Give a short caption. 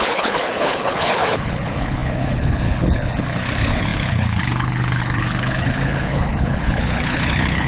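Quad bike (ATV) engine running with a steady low note while the machine spins on ice.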